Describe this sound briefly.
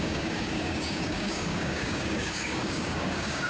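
Freight train's tank cars and boxcars rolling past close by, steel wheels clacking over the rail joints in a loud, steady rumble.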